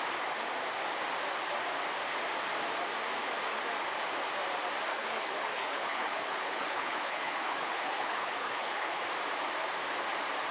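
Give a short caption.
Torrential rainstorm: heavy rain pouring down in a steady, loud hiss.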